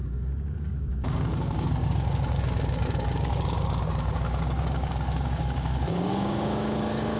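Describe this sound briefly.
Twin-turbo LS V8 of a fourth-generation Camaro Z28 running: it revs up in pitch several times.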